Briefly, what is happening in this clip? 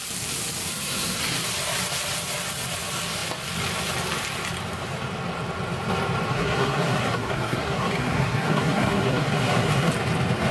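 Food sizzling and frying in a pan. A few light clicks come in a quieter first stretch.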